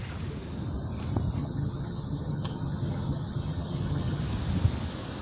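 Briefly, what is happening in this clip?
Breeze rumbling on the microphone on an open hilltop, with faint insects chirping in a high, steady drone.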